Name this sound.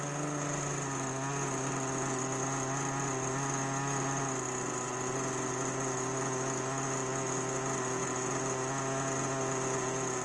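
boat engine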